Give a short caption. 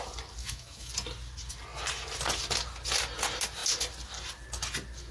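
Trading cards being handled and sorted: faint, irregular rustles and light clicks of card stock.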